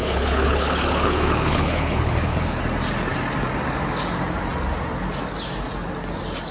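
A motor vehicle passing on the street: a low rumble that swells in the first second and fades away over the next few seconds. Short high chirps repeat about once a second throughout.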